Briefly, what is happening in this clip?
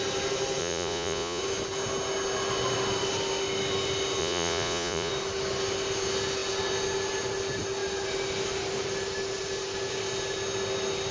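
FK-103ATC-A-DH CNC woodworking router for door making running, a steady whine over loud machine noise.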